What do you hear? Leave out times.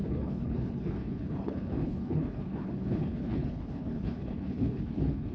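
Cabin sound of an EDI Comeng electric train on the move: a steady rumble of the traction motors and wheels with a constant hum, and scattered clicks and knocks from the track.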